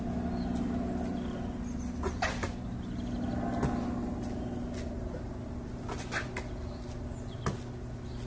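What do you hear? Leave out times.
A basketball thumping on an asphalt court and being caught.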